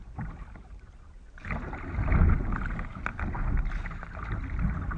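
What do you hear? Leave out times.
Kayak paddle strokes dipping and splashing water beside the hull, coming in uneven spells with short lulls between. Now and then there is a low thump on the microphone.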